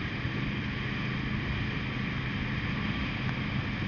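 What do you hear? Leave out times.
Motorboat engine running steadily at low speed, with wind on the microphone and water hissing along the hull.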